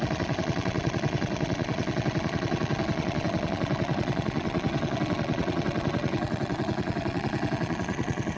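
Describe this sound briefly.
Honda lawn mower's single-cylinder four-stroke engine running steadily.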